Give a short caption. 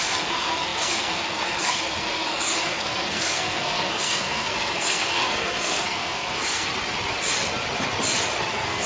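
Horizontal band sawmill running, its band blade cutting lengthwise through a large timber beam: a steady mechanical din.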